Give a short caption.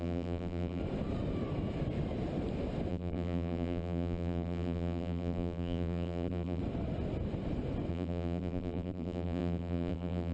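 Steady loud rush of wind on the onboard camera with tyre rumble from a gravity kart coasting downhill on asphalt, with no engine.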